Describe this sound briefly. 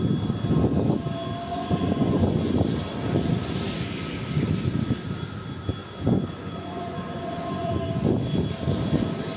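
EG2Tv Ivolga electric multiple unit passing close by: a continuous rumble and clatter of wheels on the rails that swells and dips, with a few short high tones scattered through it.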